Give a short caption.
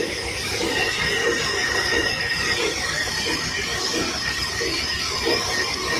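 Sawmill machinery running steadily: a constant high hiss and whine.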